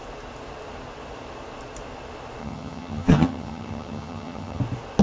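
Small knocks and clicks of metal jewelry pliers being handled against the craft table while opening and closing a jump ring, two distinct knocks about three seconds in and near the end, over a steady background hiss.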